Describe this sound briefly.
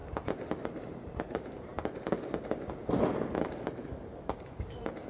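Aerial fireworks display: a rapid, irregular run of bangs and crackles from bursting shells.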